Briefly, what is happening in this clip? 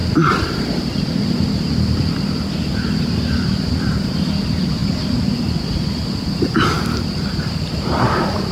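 Insects chirring in a steady, unbroken high-pitched drone.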